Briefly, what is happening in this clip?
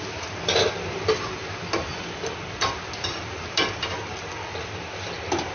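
Hot cooking oil sizzling faintly in a steel pan as fried bread pieces are lifted out with a slotted steel spoon, with several sharp taps and clicks of the spoon against the pan.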